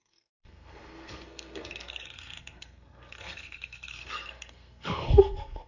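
Teeth of a hand-held comb being strummed with a fingertip: a fast, raspy run of clicks in two strokes, the kind of sound that sets some cats licking their lips and gagging. A brief louder sound follows about four and a half seconds in.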